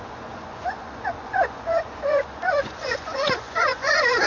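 Four-week-old bulldog puppies whimpering in short calls that rise and fall in pitch. The calls start about a second in and come faster and louder toward the end.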